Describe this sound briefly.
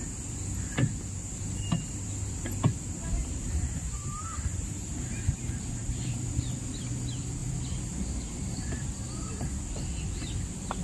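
Footsteps knocking on wooden stairs and planks over a steady, high-pitched insect drone, with scattered short bird calls.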